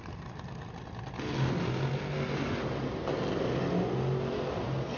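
Injected nitro-burning Top Alcohol Dragster engine revving through a burnout, the rear slicks spinning in smoke. The engine note comes up about one and a half seconds in and holds, wavering, before easing near the end.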